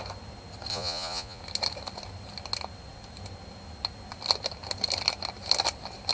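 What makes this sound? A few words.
packaging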